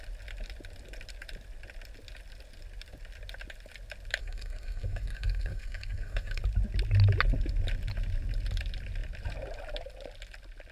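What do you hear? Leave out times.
Muffled underwater sound picked up by a camera held underwater.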